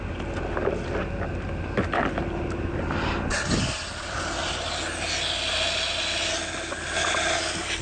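Scattered knocks and rubbing of plastic toys. Then, about three and a half seconds in, a garden hose spray nozzle starts spraying water onto a plastic toy loader's bucket: a steady hiss that stops shortly before the end.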